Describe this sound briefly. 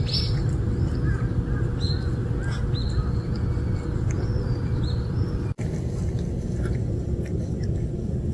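Calico cat grooming, with soft wet licking and smacking sounds as it licks its paw and washes its face.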